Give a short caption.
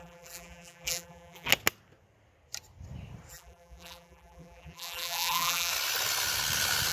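Homemade RC 6x6 truck's electric motor and gear drive running, with a high gear whine that rises in pitch as the truck speeds up and falls as it slows, over a hiss.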